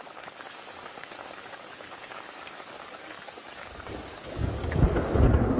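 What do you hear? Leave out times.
Close thunder over steady rain.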